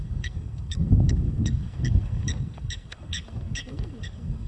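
Leopard lapping water in a steady rhythm, about two to three laps a second, each lap a short wet click, over a low rumble.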